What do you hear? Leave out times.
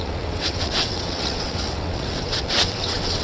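Steady low rush of the river, with a few faint scattered clicks and rustles.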